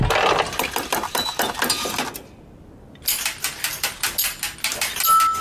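Mechanical wooden toys clicking and clacking in an uneven rhythm, stopping for about a second midway, then starting up again.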